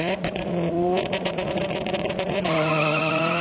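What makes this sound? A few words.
race car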